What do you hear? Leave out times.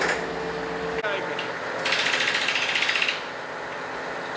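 Truck-mounted crane's diesel engine running steadily while lifting.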